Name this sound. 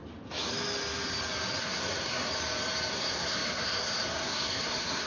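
power tool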